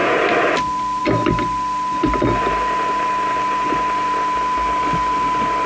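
Receiver hiss from the Maxcom 6E CB radio's audio cuts out about a second in, and a steady test tone takes its place: the signal generator's modulation tone coming through the receiver during alignment. A few knocks, in two pairs, come in the second and third seconds.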